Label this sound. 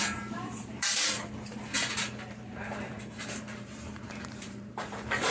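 washing machine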